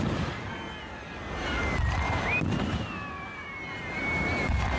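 Aerial fireworks shells bursting overhead: four deep booms, the first at the very start, two close together about two seconds in, and one near the end, with a thin high whistle drawn out between them.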